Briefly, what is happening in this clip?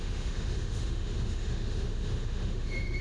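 Bus engine idling at a standstill.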